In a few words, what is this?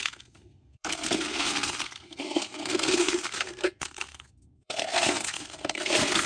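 pouring stones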